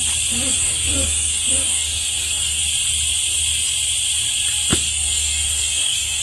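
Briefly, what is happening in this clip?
Steady chorus of insects, a continuous high-pitched drone that holds at an even level throughout.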